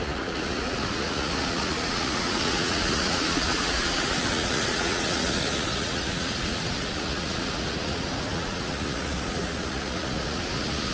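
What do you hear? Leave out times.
Steady rush of falling and cascading water from waterfalls.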